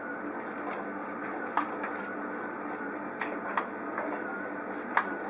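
Metal slotted spatula and fork clicking against a pan as caramelized apple halves are lifted out of the caramel: about six sharp clicks spread out over a steady hum.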